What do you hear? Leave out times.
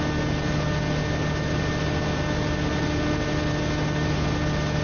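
Steady electrical hum with hiss underneath, unchanging throughout.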